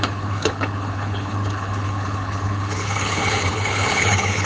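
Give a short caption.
Wood lathe running with a steady low hum while a hand-held turning tool scrapes and cuts the spinning wooden spindle.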